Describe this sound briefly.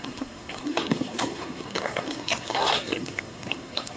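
Shar pei dog chewing a crunchy snack.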